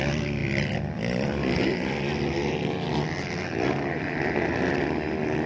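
Several motocross bikes' engines revving at once, their pitch rising and falling as the riders accelerate and back off.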